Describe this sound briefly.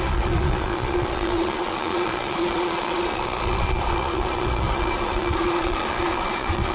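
Airbus A330-200's twin Rolls-Royce Trent 700 turbofans running at taxi power as the airliner taxis slowly past.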